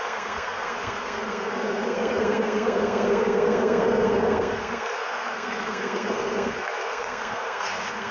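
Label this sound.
honeybees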